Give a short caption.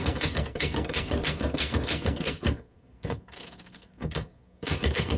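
A 1924 Royal 10 manual upright typewriter being typed on, its keys and type bars clacking rapidly.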